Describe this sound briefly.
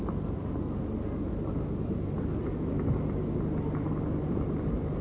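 Arena crowd ambience: a steady low murmur of a large audience in an indoor hall.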